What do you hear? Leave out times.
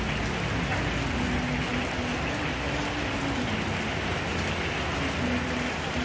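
Heavy tropical rain pouring down steadily on the wet street and shelter, an even, unbroken hiss.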